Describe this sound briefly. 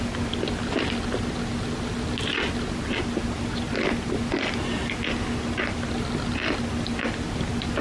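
Close-miked biting and chewing of crisp ice cream cone pieces with ice cream.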